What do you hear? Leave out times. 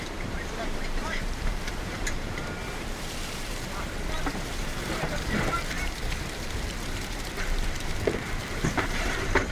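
Wind and water rushing past a Volvo Ocean 65 racing yacht sailing fast in rough seas, with spray spattering on deck and a few sharp knocks.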